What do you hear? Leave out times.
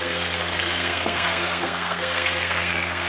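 Chicken pieces sizzling in hot oil in a wok as they are stirred with a wooden spatula, with a couple of light spatula taps. A steady low hum runs underneath.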